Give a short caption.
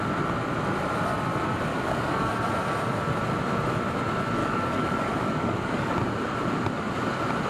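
Motorcycle engine accelerating hard.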